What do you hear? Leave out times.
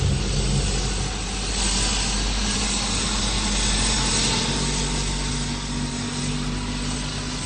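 Hovercraft engine and lift fans running with a loud rush of air and spray.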